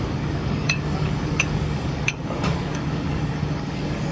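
Heavy construction machinery's diesel engine running steadily, with a few sharp metallic clinks from lifting gear being locked on for a crane lift.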